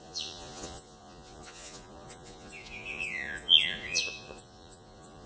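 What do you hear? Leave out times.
Caged blue-black grassquit (tiziu) calling and singing.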